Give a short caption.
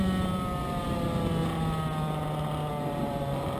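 A 100cc racing kart engine heard from on board, running under load as the kart drives the course.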